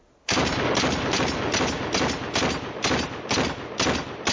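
Universal M1 Enforcer pistol in .30 Carbine fired rapidly in semi-auto, about ten shots at roughly two a second starting about half a second in. Each shot rings out with echo that carries into the next.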